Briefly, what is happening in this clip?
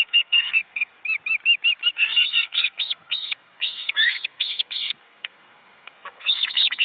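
Ospreys calling at the nest.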